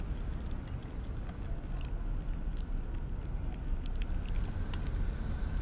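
A plastic pouch of wet cat food being squeezed and kneaded by hand, giving scattered soft crinkles and ticks over a steady low rumble.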